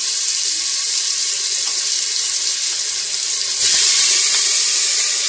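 Whole spices and ginger-garlic paste sizzling in hot oil in an aluminium pressure cooker, a steady hiss. A little over three and a half seconds in it jumps to a louder, fuller hiss as liquid goes into the hot cooker and throws up a burst of steam.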